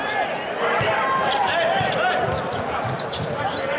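A basketball dribbled on a hardwood court, its bounces coming at an irregular pace, over the steady murmur of an arena crowd.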